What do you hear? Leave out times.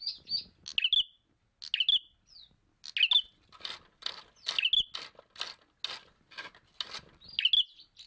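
Prenjak merah calling excitedly in a fighting mood: rapid sharp chirps and dry clicking notes repeated in quick bursts, with short pauses between them.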